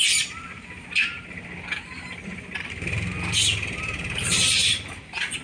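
Macaques trapped in a wire-mesh cage, shrieking and scrambling on the mesh: sharp high squeals and rattles come in separate bursts, the loudest about a second in. A low hum rises underneath in the middle.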